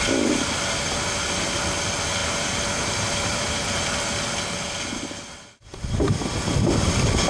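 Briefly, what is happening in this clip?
Small boat under way across a lake.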